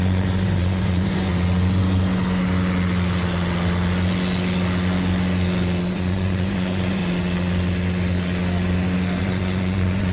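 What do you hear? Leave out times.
Long-tail boat engine running steadily under way, a low even drone with a constant hiss over it.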